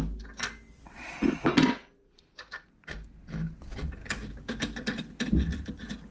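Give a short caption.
Ratchet wrench clicking in short runs, with knocks of metal parts, as the belt tool is turned out of an ATV's secondary clutch after the drive belt is seated.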